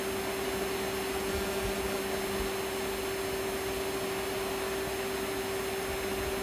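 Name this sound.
power supply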